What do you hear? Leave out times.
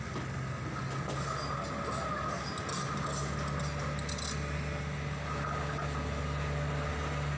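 Hydraulic excavator's diesel engine running steadily, mixed with passing road traffic.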